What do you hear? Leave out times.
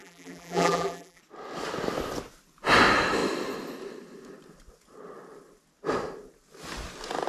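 A person's strained breathing and short grunts of effort, in separate bursts with pauses between, while struggling free from under a fallen motorcycle.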